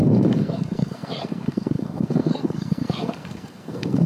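Wind rumbling on the microphone for about the first half second, then a quick, irregular run of light knocks and rattles, with faint high calls over them.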